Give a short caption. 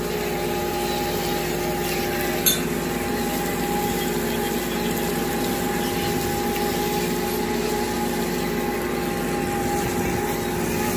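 A fishing boat's engine and deck machinery running with a steady hum of constant pitch and no change in level.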